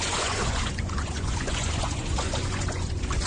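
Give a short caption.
Wind buffeting the microphone and water washing along the hull of a small wooden sailboat under way, with scattered light knocks from the boat.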